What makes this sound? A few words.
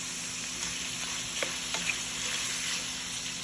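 frying meat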